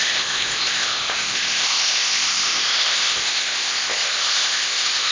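Steady sizzling of a tomato-onion masala frying in oil in a kadai, as pureed mustard greens are stirred into it with a wooden spatula.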